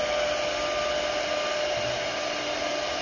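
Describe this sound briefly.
CNC wood router's spindle motor running with a steady high whine.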